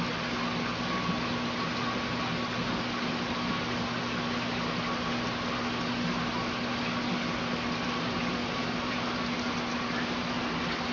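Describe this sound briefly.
Steady hum and hiss of a running machine, with a low tone held throughout and no change in level.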